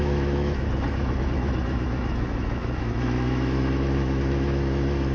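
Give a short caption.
Engine of a small handlebar-steered vehicle, heard from the rider's seat while driving.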